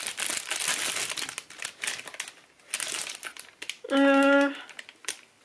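Clear plastic flower sleeve crinkling and rustling as it is handled, in two spells. About three and a half seconds in there is a short hummed voice sound, followed by a few light clicks.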